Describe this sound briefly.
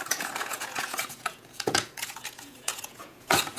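Cardboard trading-card box being handled and opened: the inner box slid out of its sleeve and its flaps pulled open, making scattered light clicks, taps and scrapes.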